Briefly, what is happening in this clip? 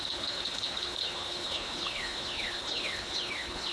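Evening insect chorus: a steady high buzz.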